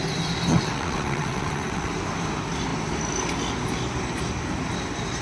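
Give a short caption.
Heavy diesel goods lorry's engine running steadily as it pulls slowly around a tight hairpin bend.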